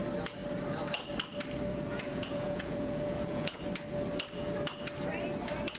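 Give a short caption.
Air hockey mallets striking the plastic puck and the puck clacking off the table's rails: quick, irregular sharp knocks throughout, over a steady hum and a background of voices.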